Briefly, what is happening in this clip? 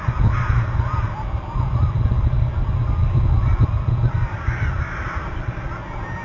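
Wild birds calling in short, repeated harsh calls, in two bouts, over a steady low rumble.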